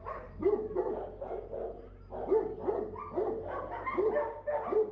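A dog barking in a run of short barks, about two a second, with a pause of about a second partway through.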